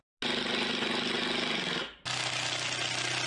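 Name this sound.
power drill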